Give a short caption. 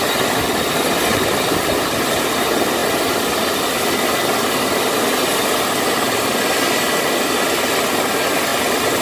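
Small helicopter's turbine engine running at idle on the yacht's helipad, a steady, unbroken rush of noise with a faint high whine and no clear blade beat.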